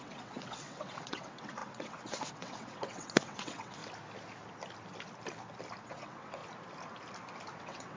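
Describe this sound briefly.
Tibetan Mastiff lapping water from a stainless steel bowl: a run of irregular wet laps and splashes.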